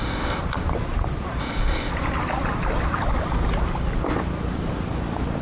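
Light knocks and clicks from a plastic kayak and its fishing gear over faint water noise, the loudest knock about half a second in. A faint high note repeats about every two seconds.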